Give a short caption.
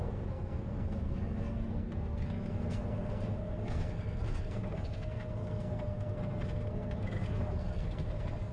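Volvo B9TL double-decker bus under way, heard from inside: the engine running with the hoover-like whine of its cooling fan.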